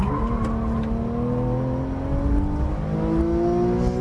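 Porsche 911 Carrera S (991) naturally aspirated 3.8-litre flat-six accelerating hard out of a corner, its pitch climbing steadily through one gear.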